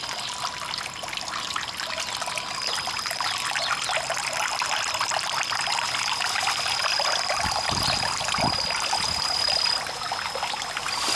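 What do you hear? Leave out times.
Water trickling and splashing in a small tiered garden fountain, an irregular patter throughout.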